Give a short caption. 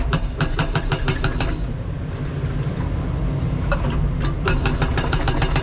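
A 6,800 lb hydraulic breaker hammer on a Kobelco 350 excavator pounds concrete in rapid blows.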